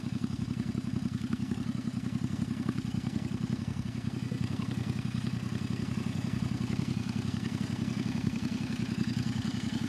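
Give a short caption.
Royal Enfield Interceptor 650's parallel-twin engine through an S&S muffler.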